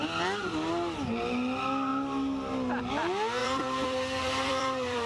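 Sport-bike engine held at high revs while the rear tyre spins on the asphalt in a burnout spin, with a hiss of tyre noise. The revs jump up and down in the first second, hold steady, dip briefly about three seconds in, then climb again and hold.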